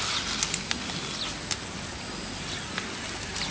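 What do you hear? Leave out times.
Wood fire crackling faintly.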